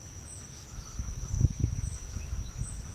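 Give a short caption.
Soft, faint clucking calls of juvenile great blue herons under a steady high-pitched whine and scattered short high chirps.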